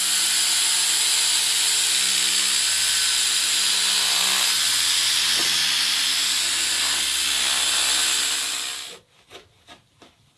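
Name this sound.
power tool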